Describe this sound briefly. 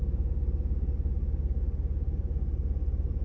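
The Porsche 911 (996) Carrera's flat-six engine idling steadily, heard from inside the cabin as a low hum.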